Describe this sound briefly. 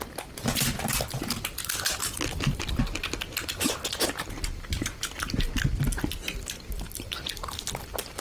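Close-miked eating: irregular wet mouth smacks and chewing, with soft tearing of makki ki roti (maize flatbread) by hand.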